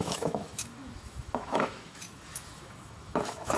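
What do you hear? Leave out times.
A cardboard box being opened by hand and a propeller shaft centre bearing lifted out.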